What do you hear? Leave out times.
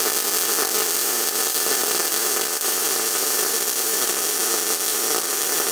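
A power tool running loudly and steadily in long runs.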